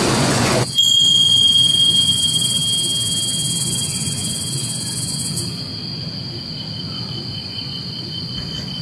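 A bright, high-pitched chime sounds about half a second in and rings on, fading slowly over several seconds. A faint high tone is still lingering near the end.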